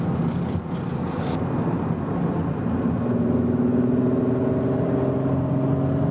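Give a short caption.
Cabin noise in an Audi TT Mk2 (8J) at highway speed: a steady rush of wind and tyre noise.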